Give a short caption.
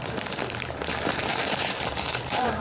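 Shiny plastic wrapper of a Kit Kat multipack bag crinkling and crackling as it is pulled and torn open by hand.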